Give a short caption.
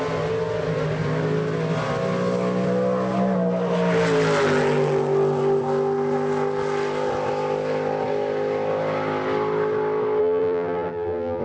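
Drag-racing car at full throttle down the strip.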